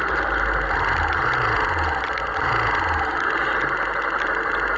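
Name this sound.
motorcycle engine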